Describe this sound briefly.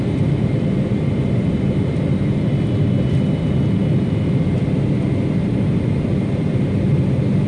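Steady cabin noise of a jet airliner on its descent, heard from a window seat beside the engine.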